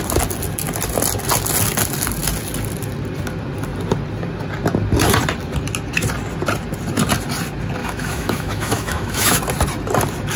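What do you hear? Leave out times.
Cardboard blaster box being handled and opened: cardboard rubbing, scraping and tearing, with scattered knocks and rustles.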